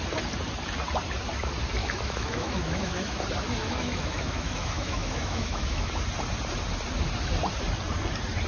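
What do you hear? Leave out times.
Pond water splashing and trickling as a dense crowd of feeding carp churns the surface, with many small splashes and slaps scattered throughout.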